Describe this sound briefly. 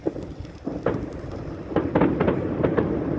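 A firework on the ground crackling.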